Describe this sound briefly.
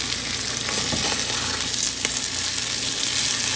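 Tilapia fillet frying in oil in a skillet, a steady sizzle, while a plastic slotted spatula scrapes garlic and seasoning around the fish, with a couple of sharp taps against the pan.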